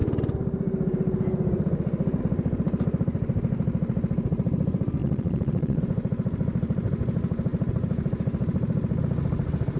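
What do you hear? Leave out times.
Go-kart engine heard up close from the kart, its revs repeatedly rising and falling as it accelerates and lifts through the corners.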